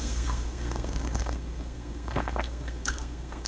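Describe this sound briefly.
Mouth sounds of drinking and tasting red wine from a glass: quiet sipping and swallowing.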